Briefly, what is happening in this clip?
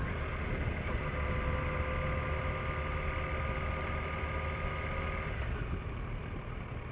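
Motorcycle engine running at a steady low town-riding speed, with wind and road noise on a bike-mounted camera.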